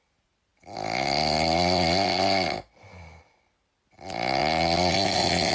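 Sleeping kitten snoring: two long snores of about two seconds each, with a short faint breath between them.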